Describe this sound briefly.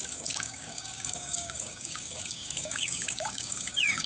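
Water trickling and dripping, a dense, continuous patter of small drops and short bubbly plinks.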